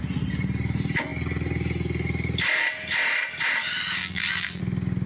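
Dagmara 800 Nm cordless impact wrench hammering rapidly on a car's driveshaft nut to loosen it. Midway it breaks into several short, higher-pitched bursts, then hammers again near the end. The nut comes off easily.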